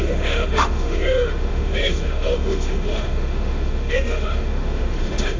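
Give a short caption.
A man talking over the steady low drone of a semi-truck cab on the move, engine and road rumble constant underneath.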